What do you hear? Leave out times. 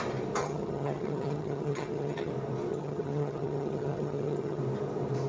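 Beko WDC7523002W washer-dryer tumble-drying: a steady hum from the drum motor and drying fan as the drum turns, with scattered sharp clicks as the load tumbles.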